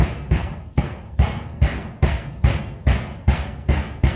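A steady series of heavy thuds, about two and a half a second, each followed by a short ringing decay.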